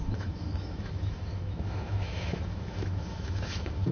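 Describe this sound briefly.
A few scattered metal knocks and clunks as a loose, unbolted cover plate is worked free over the gearbox.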